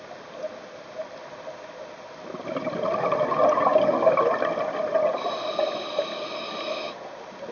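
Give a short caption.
Scuba diver's breathing through a regulator, heard underwater.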